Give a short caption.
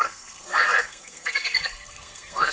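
Chorus of green frogs (Pelophylax) calling.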